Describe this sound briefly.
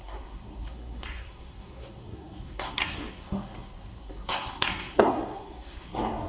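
Snooker balls clicking and knocking against each other and the cushions, with faint voices in the hall.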